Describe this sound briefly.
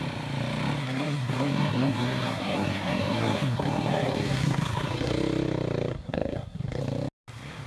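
Off-road trail motorcycles ridden along a muddy track, their engines revving up and down.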